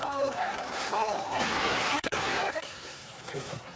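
Film soundtrack playing: voices with sliding pitch, then a noisy crash of under a second about halfway through, then more voices.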